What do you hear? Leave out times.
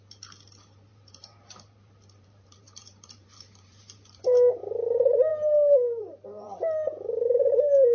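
Albino white Barbary dove (puter putih) cooing.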